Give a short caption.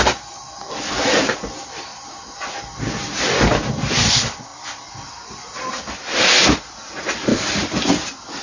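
Rustling and swishing of a large plastic sheet as it is handled and smoothed on the floor.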